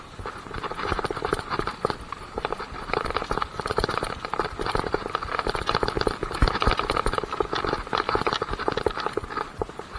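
Mountain bike clattering and rattling over a rough dirt trail, heard close up from the handlebars: a dense run of irregular knocks and jolts, the hardest about six and a half seconds in.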